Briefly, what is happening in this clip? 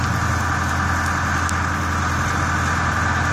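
A motor vehicle engine idling steadily.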